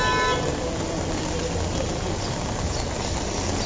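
Steady rain falling on a wet street, an even hiss and patter, with a brief high-pitched tone in the first second.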